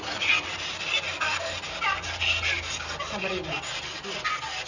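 Continuous scratchy rubbing and rustling, with a faint murmured voice about three and a half seconds in.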